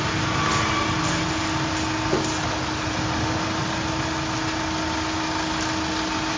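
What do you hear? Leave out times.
Van engine idling in a steady hum, with a few light clicks over it.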